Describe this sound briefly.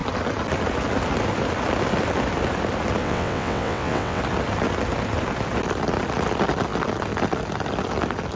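Steady rain falling, heard from under a camping tarp.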